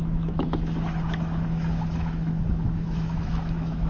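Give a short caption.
Wind rumbling on the microphone over a steady low hum, with a few light splashes and knocks from kayak paddles in the water.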